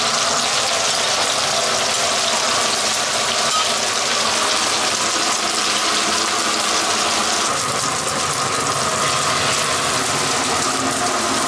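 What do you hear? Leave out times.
Egg-battered meat patties sizzling in oil on a flat griddle: a loud, steady hiss, with a steady hum underneath.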